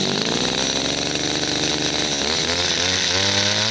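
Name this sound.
hedge cutter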